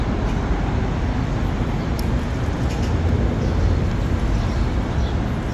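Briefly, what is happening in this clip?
Outdoor riverside park ambience.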